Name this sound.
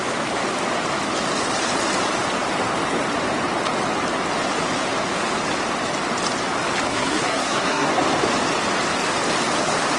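water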